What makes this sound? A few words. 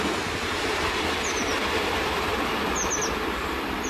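train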